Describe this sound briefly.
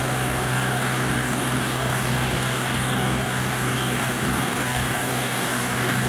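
Kubota compact tractor's small diesel engine running at a steady speed while pulling a harrow through the mud of a flooded rice paddy.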